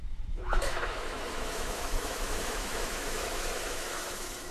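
Irrigation line at a filter station purging air and water as the system comes on: a sudden loud rushing hiss of water jetting from a pipe outlet, starting about a second in and easing near the end, over wind buffeting the microphone.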